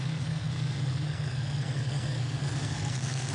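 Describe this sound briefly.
Heavy modified pulling tractor's engines idling, a steady low drone that holds its pitch.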